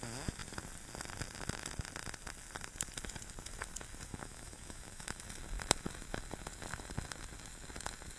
Woodwick crackling candle.